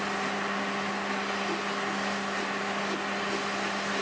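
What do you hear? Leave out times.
Steady industrial drone of sugar mill machinery: a constant low hum with fainter steady tones above it over a wash of noise, with no rhythm or pauses.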